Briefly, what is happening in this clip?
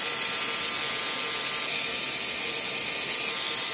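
3Doodler 3D pen's filament-feed motor and gears whirring steadily while it extrudes plastic.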